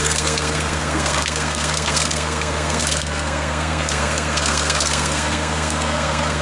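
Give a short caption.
Kubota mini excavator's diesel engine running steadily under load while its bucket and thumb grab and lift tangled brush, with repeated cracking and snapping of branches.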